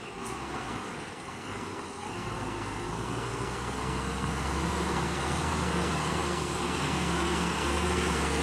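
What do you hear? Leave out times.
Heavily loaded truck's diesel engine running under load as it crawls round a tight hairpin bend, its pitch rising and falling.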